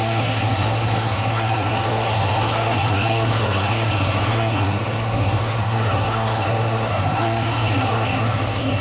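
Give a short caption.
Steady electrical mains hum with a faint even hiss underneath, unchanging throughout.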